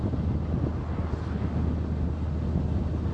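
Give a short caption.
Wind buffeting the microphone of a camera on a moving motorcycle, over the steady low hum of the motorcycle's engine.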